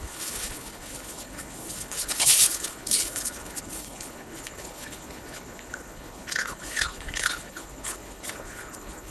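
A puppy crunching and chewing small pieces of biscuit in irregular crisp bites, loudest about two seconds in, with another run of bites near the end.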